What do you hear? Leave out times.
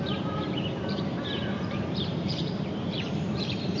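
Many small birds chirping and twittering, dense and overlapping, over a steady low rumble of background noise.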